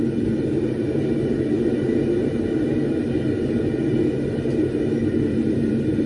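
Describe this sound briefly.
Homemade double-burner propane forge, built from an old propane tank, running: a steady, even rush from its burners with no change in level.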